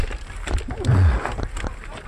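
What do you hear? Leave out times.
Mountain bike descending a dirt forest trail: tyres crackling over dirt, roots and leaf litter, with a steady low rumble and the bike rattling and knocking over bumps.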